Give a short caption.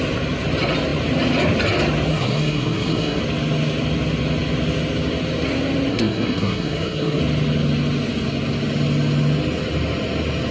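Caterpillar 320D hydraulic excavator working soil: its diesel engine runs steadily, its pitch rising and falling a little with the hydraulic load. Sharp knocks from the bucket and boom come now and then.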